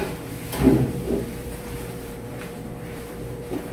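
A few knocks and rustling handling sounds, the loudest about a second in and a faint one near the end, over a steady hum.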